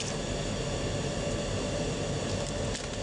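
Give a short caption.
Steady machine hum of a sewing workshop.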